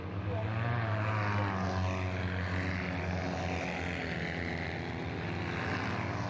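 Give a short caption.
Kart-cross karts with Citroën 2CV 602 cc air-cooled flat-twin engines racing on a dirt track, their engines revving up and down through the gears and corners.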